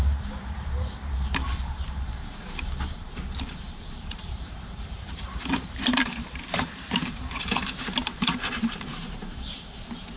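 Handling noise from a plastic bottle and clear plastic tubing on a table: a low rubbing at first, then scattered clicks, taps and crinkles that bunch together past the middle, the sharpest there.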